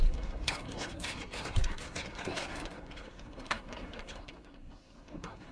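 Loose gear rattling and clicking in the back of a ute as it rolls slowly over rough ground, with irregular sharp clicks that thin out towards the end. A low vehicle rumble fades away in the first half-second.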